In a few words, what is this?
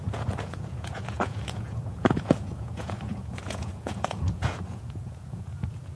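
footsteps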